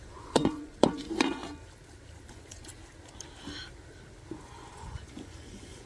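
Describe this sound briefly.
Knife chopping through a whole braised chicken.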